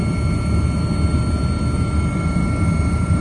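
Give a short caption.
Helicopter heard from on board, running steadily: a constant low rumble of engine and rotor with thin steady high tones above it.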